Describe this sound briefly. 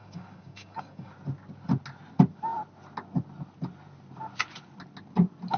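Hand carving gouge paring a wooden knife handle held in a vise.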